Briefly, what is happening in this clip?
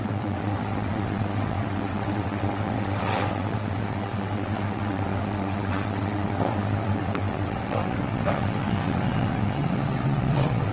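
Steady low hum of a motor vehicle's engine running nearby, with a few faint short clicks and scrapes over it.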